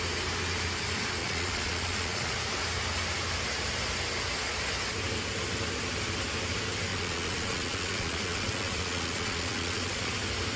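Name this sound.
braiding machine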